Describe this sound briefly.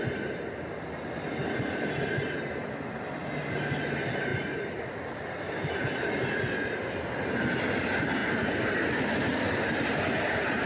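An EP2K electric locomotive hauling a double-deck passenger train passes at speed.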